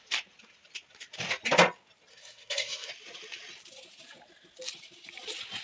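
Moringa leaves and thin stems rustling and snapping as they are stripped off by hand, with a string of short crisp crackles, the loudest just under two seconds in, between stretches of steady rustling.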